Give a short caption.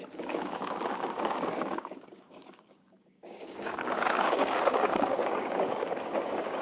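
Plastic toy dump truck rolling and scraping over gritty dirt ground: a grainy scraping rattle in short stretches.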